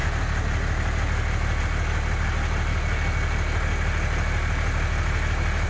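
Tractor engine idling steadily with a low, fast-pulsing rumble. Near the end a high whine starts and rises slightly in pitch.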